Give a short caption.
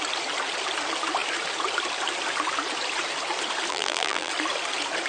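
Running, trickling water.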